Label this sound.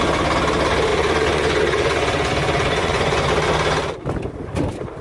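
boat engine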